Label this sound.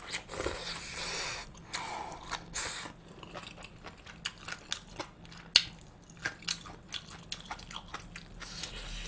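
eating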